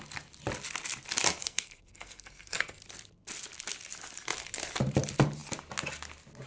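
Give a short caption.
Clear plastic packaging bag crinkling in irregular bursts as it is handled and pulled open, with quieter pauses between.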